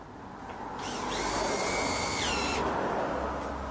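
Cordless drill working into the edge of an MDF cabinet. Its motor whines steadily for about two seconds, starting about a second in, then winds down in pitch as it stops.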